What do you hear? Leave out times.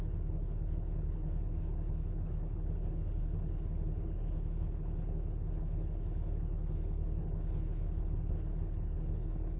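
A vehicle engine idling with a steady low hum, heard from inside the parked vehicle's cabin.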